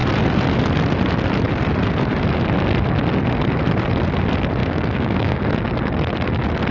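Steady wind rumble on the microphone aboard a moving tour boat, mixed with the boat's running and water noise.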